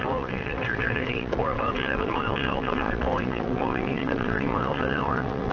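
A person's voice, with no words that can be made out, over a steady low hum.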